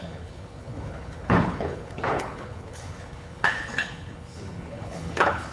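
A handful of light clicks and knocks from plastic parts being handled: a Vespa GTS rear turn signal lens assembly, pulled off the scooter, and the body panels around it. One click carries a short ringing ping.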